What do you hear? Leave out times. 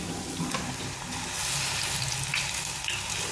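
Battered vegetable pieces frying in hot oil in a small non-stick pan, sizzling steadily, while a slotted spatula stirs them with short scrapes and taps against the pan.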